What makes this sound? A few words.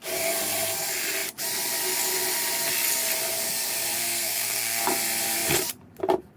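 workbench tools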